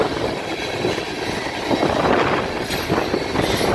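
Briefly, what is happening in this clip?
Freight train of railroad tank cars rolling past, their steel wheels rumbling steadily on the rails, with irregular louder clanks along the way.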